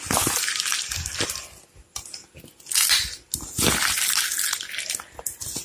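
Hand squeezing and crushing chopped tomato, green chillies and shallots in a stainless steel bowl to mix them. The sound comes in three bursts with short pauses, the loudest about two and a half seconds in.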